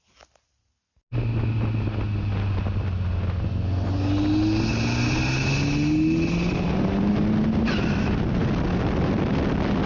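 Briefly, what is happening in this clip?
Ariel Atom 4's turbocharged 2.0-litre Honda four-cylinder engine driving on a race track, heard onboard from the open cockpit under heavy wind rush.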